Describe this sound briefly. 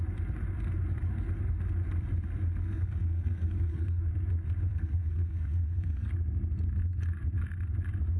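Steady, loud low rumble of wind and road vibration picked up by a seat-post-mounted GoPro Hero 2 on a moving road bicycle.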